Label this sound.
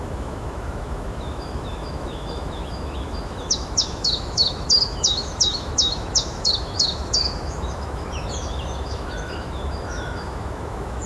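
songbird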